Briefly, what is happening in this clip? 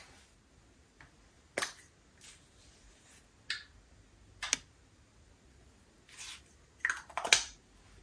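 Close-miked handling of slime and makeup: scattered sharp clicks and small pops, about a dozen in all.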